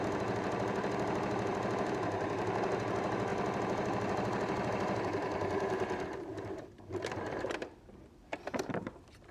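Electric domestic sewing machine stitching at a steady speed along a folded fabric edge, then stopping about six seconds in. A few short rustles and clicks follow as the fabric is handled.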